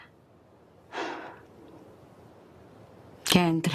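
A woman sighing: a breathy exhale at the start, then a longer, heavier sigh about a second in. Near the end comes a brief voiced sound.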